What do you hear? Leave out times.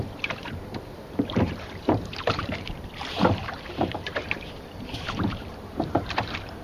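Boat being rowed: oars dipping and pulling through the water.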